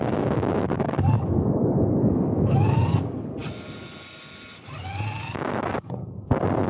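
Radio-controlled car's electric motor whining, rising in pitch twice as it speeds up, with a steady whine between the two. Underneath runs a rough noise of tyres and wind on coarse beach sand, and it dips briefly near the end.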